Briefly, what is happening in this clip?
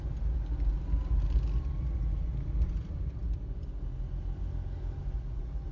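Low, steady rumble of a car driving, heard from inside the cabin, with a few faint ticks.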